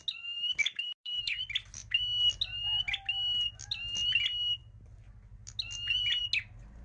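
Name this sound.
tailorbird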